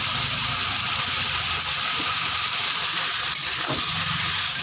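Ridge gourd and potato pieces sizzling in hot oil in a wok, a steady hiss. About three and a half seconds in, a spatula stirs and scrapes through the vegetables.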